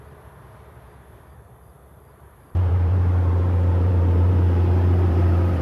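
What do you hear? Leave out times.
Heavy tanker semi-trailer truck passing on a highway: a loud, low diesel drone with tyre roar.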